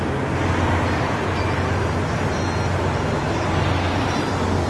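Steady low hum of an idling engine with outdoor background noise.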